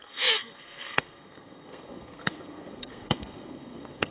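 A short whooping shout at the start as the layup goes up, with a second, fainter call just after; then a basketball bouncing on the asphalt court, several sharp thuds at uneven spacing.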